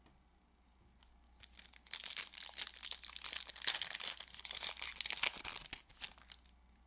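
Foil wrapper of a 2020 Panini Prizm football card pack crinkling and tearing as the pack is opened by hand, a dense run of crackles from about one and a half seconds in until about six and a half seconds in.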